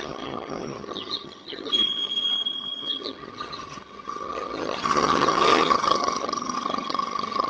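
A small motorcycle's engine running as it rides past, growing louder and steady from about four and a half seconds in. About one and a half seconds in there is a brief high, steady tone.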